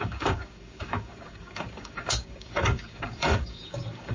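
Plastic back casing of a Gateway One ZX4970G all-in-one computer being pressed and snapped into place by hand: scattered clicks and knocks, the two loudest about two and three seconds in.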